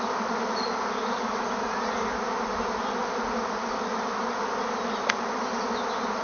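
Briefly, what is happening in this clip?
A honeybee swarm issuing from a hive: the steady, dense buzzing of a great many bees leaving the colony at once.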